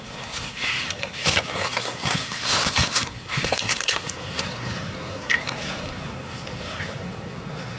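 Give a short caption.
Metal clicks, clinks and scrapes of a hand fitting and fastening a tubular steel luggage support to the rear frame of a Royal Enfield Classic 350 motorcycle.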